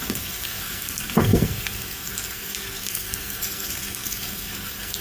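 Diced onion frying in hot oil in a frying pan: a steady sizzle with small crackles. A dull thump about one and a half seconds in.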